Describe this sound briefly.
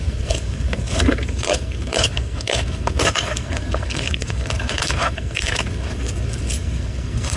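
Knife slicing a crappie fillet off along the backbone, crunching through the small rib bones in a string of short, irregular crunches.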